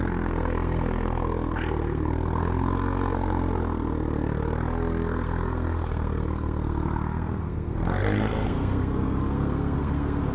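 ATV engine running as the quad rides through mud and slush, its speed rising and falling with the throttle. About eight seconds in there is a brief rush of noise as the wheels splash through the slushy mud.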